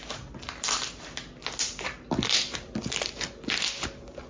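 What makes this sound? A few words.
slime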